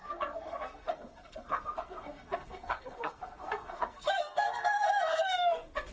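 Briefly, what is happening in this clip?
A flock of Gray Japanese Bantam chickens clucking continuously.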